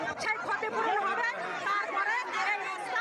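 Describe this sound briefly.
Several voices talking at once, one person's speech over the chatter of a crowd.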